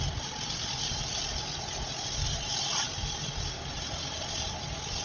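Inside a moving car in a heavy downpour: a steady rush of rain and wet road noise over a low rumble from the road and engine.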